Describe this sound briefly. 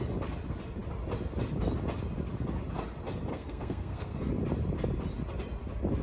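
Former Union Pacific caboose rolling along the track: a steady, loud rumble of its wheels and running gear, with scattered clicks as the wheels pass over the rails.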